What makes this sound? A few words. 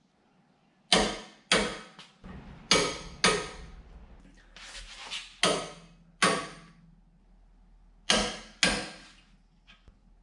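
wrench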